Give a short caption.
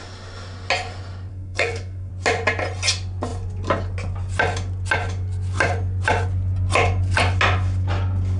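Knife chopping on a cutting board.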